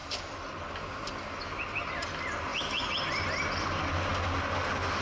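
A car approaching along the street, its noise growing steadily louder, with small birds chirping several times in quick runs of short rising notes.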